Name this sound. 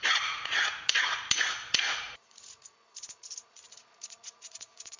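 file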